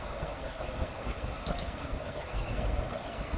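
A few faint computer mouse clicks over near-silent room tone: one at the start, a quick pair about one and a half seconds in, and another at the end, as stair run points are clicked in.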